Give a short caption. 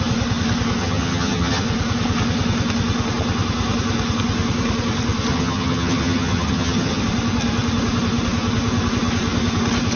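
Motor traffic on a road.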